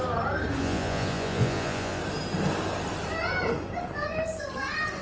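Children's voices, talking and playing, with a steady rushing noise from about half a second in to about three seconds in.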